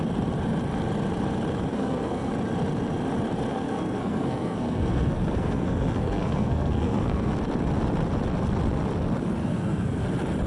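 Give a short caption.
Jet boat's 4.8 L LS V8 and Berkeley jet drive running steadily under way on the river, a continuous engine drone mixed with an even rushing noise.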